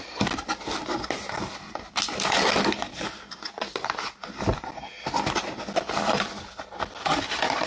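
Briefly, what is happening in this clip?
Cardboard box and the packaging inside it rustling and crinkling as hands dig through it, in irregular spurts.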